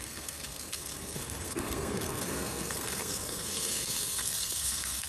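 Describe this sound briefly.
Whiting fillets frying in oil in a pan, a steady sizzle with scattered sharp crackles of spitting fat.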